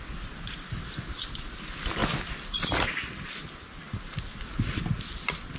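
A few scattered sharp knocks and clinks, the loudest about two and a half seconds in and another shortly before the end.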